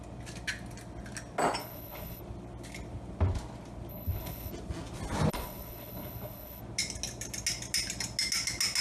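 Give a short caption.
A few sharp knocks as eggs are cracked into a glass bowl.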